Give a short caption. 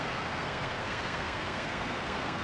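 Wind rushing over the microphone of a skydiver's camera in freefall: a steady, even noise that does not let up.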